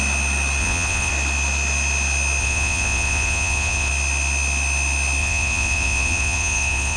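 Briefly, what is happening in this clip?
Homemade 36-volt brushless DC water pump running at full speed, a steady high electric whine over a low hum, moving water through a hose.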